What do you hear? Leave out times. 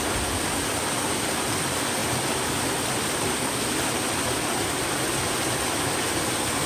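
Small waterfall spilling over rock ledges into a foaming pool: a steady, even rush of falling water.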